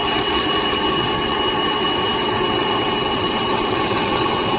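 Podiatry electric drill with a grey abrasive bur grinding thick callus and cracked skin on a big toe: a steady high motor whine over an even grinding hiss.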